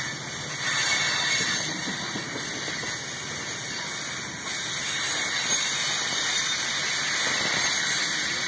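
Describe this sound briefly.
Cars of a Buffalo & Pittsburgh Railroad freight train rolling past, steel wheels running on the rails with a continuous high squeal that swells and fades.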